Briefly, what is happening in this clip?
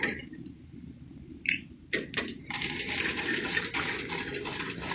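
Hand-cranked 1940s Singer 15-91 sewing machine, converted to a 15-88/89, stitching through cotton quilt squares with a quick, even mechanical clatter of needle and works.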